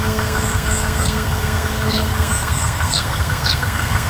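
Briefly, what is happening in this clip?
Open-field ambience.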